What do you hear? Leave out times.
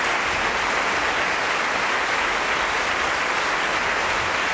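Audience applauding steadily, an unbroken ovation of many hands clapping.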